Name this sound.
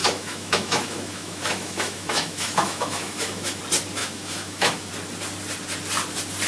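cat claws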